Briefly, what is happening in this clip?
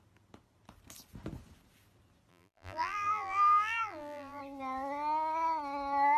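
A cat yowling.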